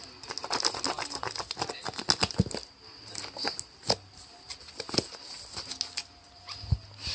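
Scratching and tapping on a paper-covered cardboard box, from a kitten's claws inside it and a hand outside. The clicks come thick and fast for about three seconds, then thin out to scattered single taps.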